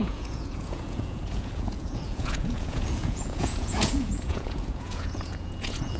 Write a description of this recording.
Yangdi, Li River, farmers and cows